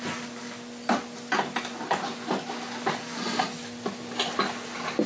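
Small steel C-clamps being picked up and fitted: irregular light metal clicks and taps, about one or two a second, as the clamps are set and their screws turned. A faint steady hum runs underneath.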